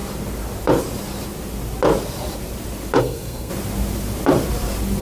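Stylus tapping against the glass of a large touchscreen display while digits are written by hand: five sharp taps, roughly one a second.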